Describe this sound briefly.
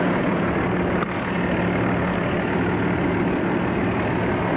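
Heavy diesel engine of a Kenworth semi truck running with no mufflers, idling steadily: a loud, even exhaust note with a constant low drone.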